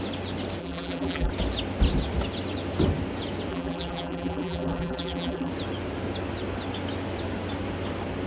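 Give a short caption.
Young Black Marans chickens peeping in many short, falling chirps.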